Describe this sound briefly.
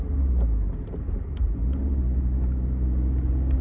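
Scion tC driving, heard inside the cabin.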